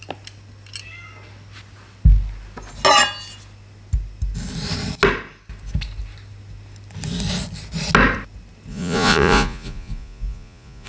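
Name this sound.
potato peeler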